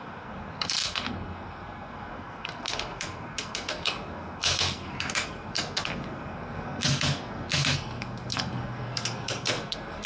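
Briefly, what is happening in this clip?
Socket ratchet clicking in short, irregular runs as the ARP mounting bolts of a Melling oil pump are run down into the engine block.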